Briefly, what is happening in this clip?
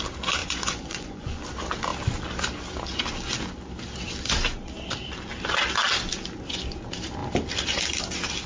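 Fresh corn husks being torn and peeled off the cob by hand: irregular crinkling and tearing rustles.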